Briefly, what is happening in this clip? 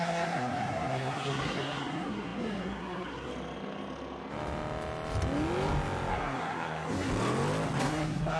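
Racing car engines revving hard, pitch climbing again and again through the gears and dropping back, with tyres squealing and skidding.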